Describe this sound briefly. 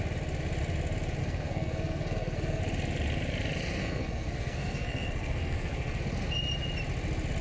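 Go-kart engine running steadily at low speed, heard close up from the kart itself.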